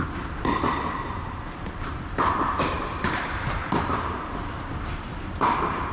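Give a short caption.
Tennis rally on an indoor hard court.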